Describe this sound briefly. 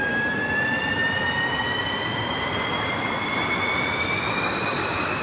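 F-16 fighter's jet engine running as it taxis.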